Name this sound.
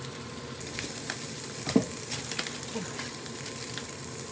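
frying pan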